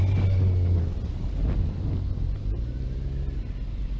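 Motorcycle engine running at low speed with a steady low hum, louder for the first second or two and then settling.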